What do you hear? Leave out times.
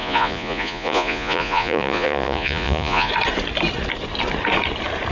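Trek Roscoe 7 mountain bike rattling over rough trail: irregular clatter and knocks from the chain and frame, over a low rumble of tyres on dirt.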